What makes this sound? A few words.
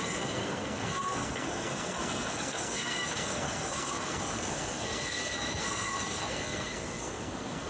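steam train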